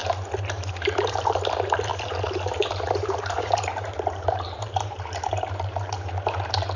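Electric cat water fountain running: water trickling and splashing in small irregular ticks over a steady low hum.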